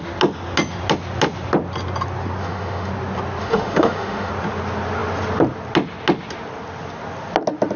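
Claw hammer rapidly striking nails in wooden deck-stair spindles to back them out. A quick run of about three blows a second stops about one and a half seconds in, followed by a few scattered knocks.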